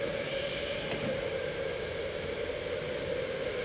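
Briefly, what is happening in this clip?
Electric go-kart's motor whining steadily while driving around an indoor track, heard from onboard the kart, its pitch wavering slightly with speed over rolling and rattling noise.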